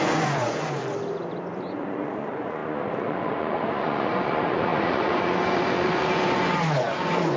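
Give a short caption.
Three Peugeot 908 V8 turbodiesel prototypes running close together, a steady engine drone.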